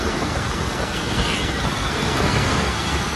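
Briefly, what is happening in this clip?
City road traffic.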